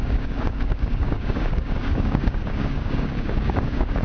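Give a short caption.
Ski boat engine running steadily at towing speed, mixed with wind buffeting the microphone and the rush of the wake.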